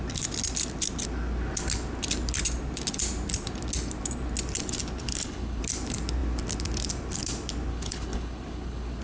Sound effects > Objects / House appliances
Sound of keys rustling at random speed and rhythm. Recorded on a sm57